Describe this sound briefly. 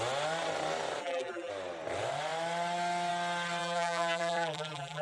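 Chainsaw cutting into timber, its engine revving up and down.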